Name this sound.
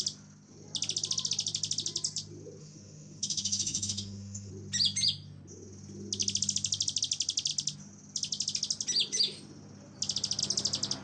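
sunbird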